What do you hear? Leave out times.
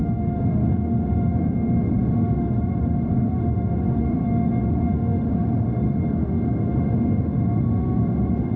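Steady in-flight cabin roar of a Boeing 767-300, heard from a window seat over the wing: engine and airflow noise.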